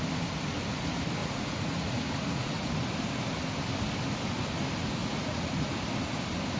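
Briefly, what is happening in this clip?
Waterfall cascading over several rock ledges into a pool, a steady, unbroken rush of falling water.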